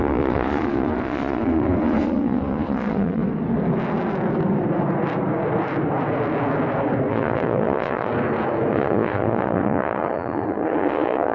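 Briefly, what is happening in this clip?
F-16 fighter jet's engine running loud and continuous through a display manoeuvre, with a slow sweeping shift in tone as the jet moves across the sky.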